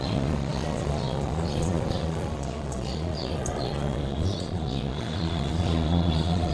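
Small birds chirping in the background: short, high, falling chirps repeating several times a second, over a faint low steady room noise.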